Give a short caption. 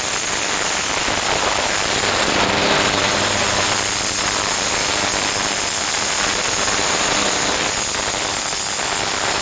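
Ultrasonic cleaner running, its water bath cavitating: a steady hiss with a faint low hum underneath.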